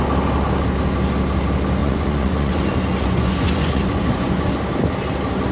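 Orion V diesel transit bus engine idling with its doors open, a steady low hum with a faint constant whine above it.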